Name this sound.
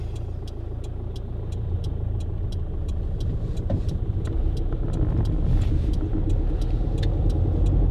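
car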